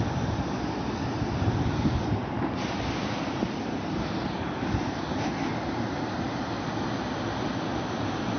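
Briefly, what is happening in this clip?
Mountain stream rushing over rock slabs and small cascades: a steady, unbroken sound of white water.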